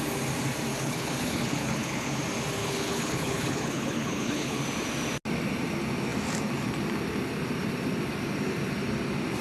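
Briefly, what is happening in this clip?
JCB backhoe loader's diesel engine running steadily.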